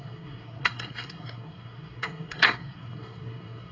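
Metal fork and knife clinking against a metal baking pan as a piece of stuffed pork chop is cut and lifted: about half a dozen sharp clicks, the loudest a little past the middle, over a steady low hum.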